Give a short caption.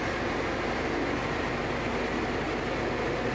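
Diesel bus engine running steadily, a loud low drone with an even hum.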